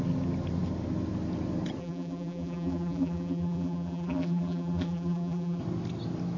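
A steady low machine hum runs throughout, with a few soft clicks and the chewing of a bite of ripe tomato.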